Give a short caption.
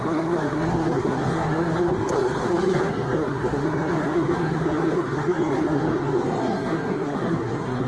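Car driving at a steady speed, heard from inside the cabin: a constant engine hum and road noise with no change in pace.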